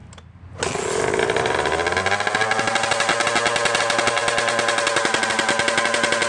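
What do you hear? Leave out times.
A Suzuki Katana 600 and a Victory Judge V-twin motorcycle pulling away, their engine notes rising and dropping through gear changes and fading as they ride off. After a cut, a KTM 125 SX two-stroke dirt bike engine runs steadily.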